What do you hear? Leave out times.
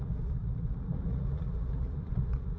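Porsche 997's flat-six engine and its tyres on the wet road, heard from inside the cabin as a steady low drone while cruising, with a few faint clicks.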